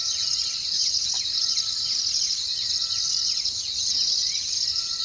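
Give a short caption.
Steady, high-pitched shrilling of a night insect chorus of crickets.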